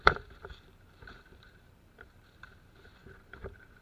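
Footsteps and brushing through dense vegetation on a dirt trail, a string of irregular soft knocks, with one sharp loud click near the start.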